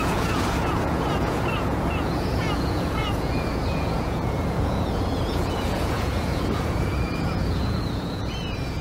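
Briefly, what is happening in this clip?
Small birds chirping and twittering over steady low outdoor background noise by the sea.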